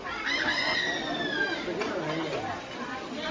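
A rooster crowing once: one long, high call that slides slowly down in pitch, over the chatter of people talking.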